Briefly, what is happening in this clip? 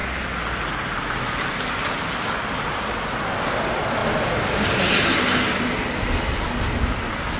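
Road traffic on a city street: a steady wash of passing cars that grows louder.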